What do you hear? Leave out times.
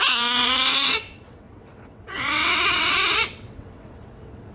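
An otter's high-pitched whining calls.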